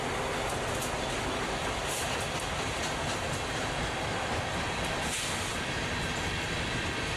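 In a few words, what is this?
freight train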